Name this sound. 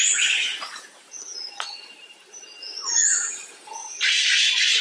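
bird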